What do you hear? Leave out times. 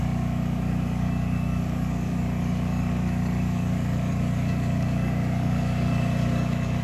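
Walk-behind two-wheel tractor's engine running steadily under load while its rotary ridger cuts a furrow and throws soil into a ridge.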